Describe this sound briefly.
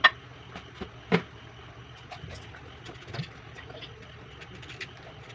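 Knife paring the skin off a green mango.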